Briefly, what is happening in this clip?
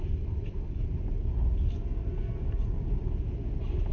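Passenger train running along the line, a steady low rumble of wheels on rails heard from inside the carriage, with a few faint clicks.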